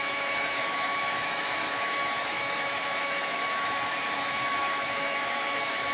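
Handheld hair dryer running steadily: a continuous rush of air with a steady whine.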